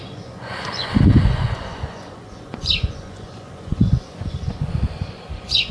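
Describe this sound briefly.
A bird chirping.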